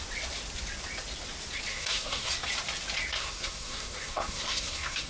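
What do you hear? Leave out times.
Irregular light ticks and rustles from chicks shifting and pecking in wood-shavings brooder litter, a few sharper clicks among them, over a steady low hum.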